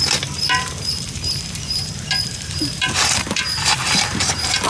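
Light clicks and taps of a perforated metal frying ladle loaded with fried fish pieces, with a denser rustling clatter about three seconds in as the fish is tipped off the ladle onto a banana leaf.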